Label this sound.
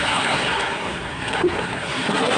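waves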